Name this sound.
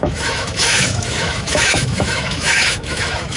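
knife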